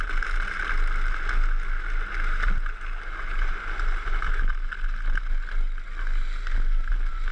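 Drift trike coasting downhill at speed: wind rushes over the camera microphone over the steady rumble and scrape of its hard plastic rear wheels rolling on asphalt, with a few small knocks from bumps in the road.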